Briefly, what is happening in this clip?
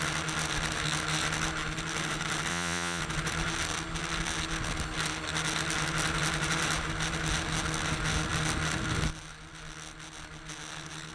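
A small motor running steadily close to the microphone, a constant hum under a loud rushing noise.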